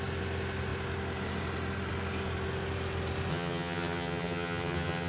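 Diesel engine of a Hitachi Zaxis 130 excavator running steadily, heard from inside the cab, with a constant low hum and a steady whine over it.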